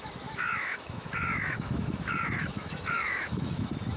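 A bird calling four times in an even series, each call about half a second long and spaced just under a second apart.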